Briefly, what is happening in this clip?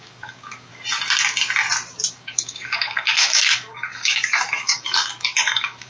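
Clear plastic adhesive dressing crinkling and rustling under the fingers as it is pressed and smoothed over an implanted chest port, in irregular bursts.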